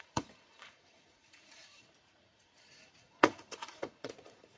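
Hard knocks and clacks of bricks being handled in bricklaying: one sharp knock under half a second in, then a loud quick run of clacks about three and a half seconds in.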